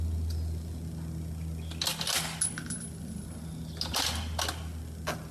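A series of light metallic clicks and clinks: a quick cluster of three about one and a half seconds in, another about three and a half seconds in, and two softer ones near the end, over a low steady hum.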